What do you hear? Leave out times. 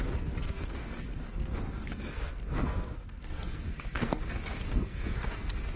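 Wind buffeting the microphone of a mountain bike's ride-along camera during a fast descent.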